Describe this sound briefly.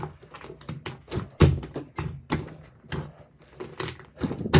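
Hands squishing and tearing slime in a glass bowl. It starts with dense crackling as cloud slime is broken apart.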